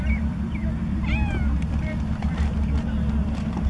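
Cats meowing in a few short calls, with one longer meow about a second in that rises and then falls in pitch, over a steady low hum.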